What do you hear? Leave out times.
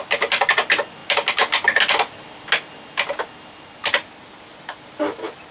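A TI-99/4A computer keyboard being typed in quick runs of key clicks.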